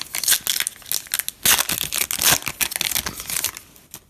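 Wrapper of a 2017 Optic football trading card pack being ripped open and crinkled by hand: a dense run of rips and crackles that stops about three and a half seconds in as the cards come out.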